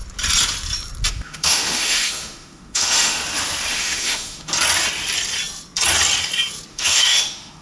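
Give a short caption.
Shovel scooping and tossing loose rock.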